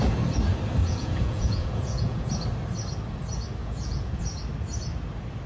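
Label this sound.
passenger train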